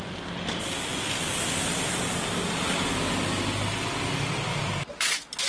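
Street traffic with the low, steady drone of a city bus engine running close by. It cuts off about four and a half seconds in, giving way to a few light clicks of metal tongs against stainless steel food trays.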